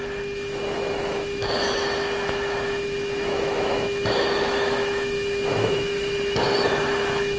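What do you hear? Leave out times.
Cockpit audio from a US Air Force jet's flight videotape.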